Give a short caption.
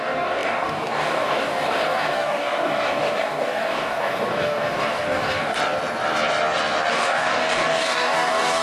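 Radio-controlled model airplane's motor and propeller buzzing steadily as it flies around.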